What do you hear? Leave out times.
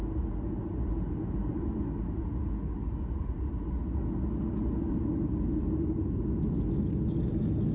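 Boeing 737-800's CFM56 jet engines running, heard inside the passenger cabin as a deep, steady rumble.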